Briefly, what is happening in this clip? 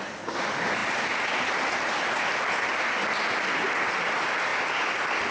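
Audience applause.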